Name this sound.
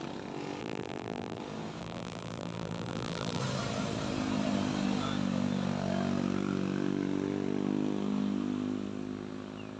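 motorcycle engine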